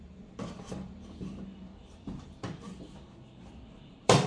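A few light knocks and clicks from handling parts and tools, then one loud, sharp knock near the end.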